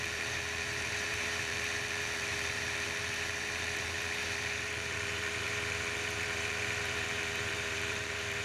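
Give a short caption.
Paramotor engine running steadily in flight.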